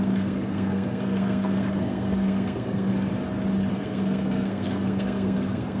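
A steady machine hum with a constant low pitch, with faint small clicks and soft sounds of rice being mixed by hand and chewed.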